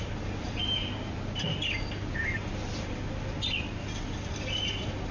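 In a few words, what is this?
budgerigar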